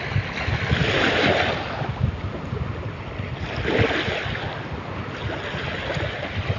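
Sea waves washing in, swelling twice, with wind rumbling on the microphone.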